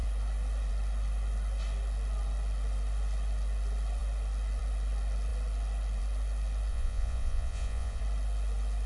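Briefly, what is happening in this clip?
A steady low electrical hum with a faint hiss underneath, unchanging throughout.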